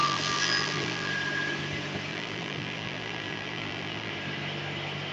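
A steady low hum under an even hiss, like a machine running continuously in the background, with no distinct events.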